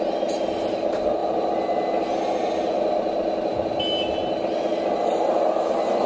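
Steady simulated diesel engine running from a scale RC construction model's sound module, even in level throughout. A short high beep comes about four seconds in.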